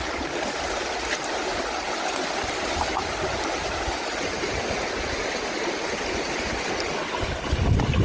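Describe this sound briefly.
Shallow river rushing steadily over stones.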